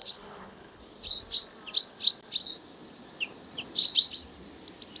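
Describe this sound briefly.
A small songbird singing.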